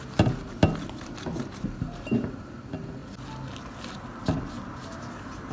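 Silicone pastry brush dabbing oil onto stacked filo pastry sheets in a metal baking tray, with a string of short clicks and knocks of the brush and tray, the sharpest about half a second and half a second in and another about four seconds in.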